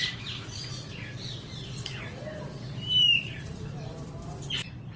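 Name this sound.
parrot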